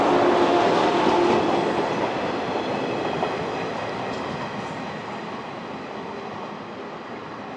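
JR 113-series eight-car electric train pulling out of the station, its traction motors humming steadily and its wheels running on the rails as the last cars pass. The sound then fades steadily as the train moves away, with one sharp click about three seconds in.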